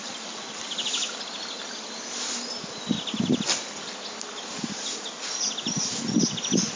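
Small birds calling: short buzzy trills of rapid pulses recur every second or two, and a run of quick, high chirps comes near the end, over irregular low rustling bursts.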